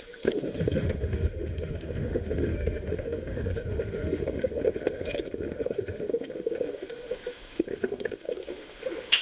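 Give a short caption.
Shallow seawater sloshing and gurgling against a camera held at the surface, with scattered splashes and droplet clicks.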